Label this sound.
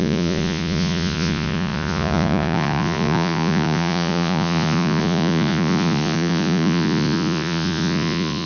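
dirt bike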